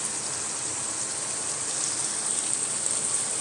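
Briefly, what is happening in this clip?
Fish curry sizzling and bubbling in a metal pot on a gas stove: a steady crackling hiss as the thick sauce cooks down.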